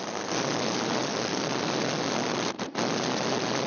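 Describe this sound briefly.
Personal watercraft under way, its engine and the rush of water making a loud, steady noise.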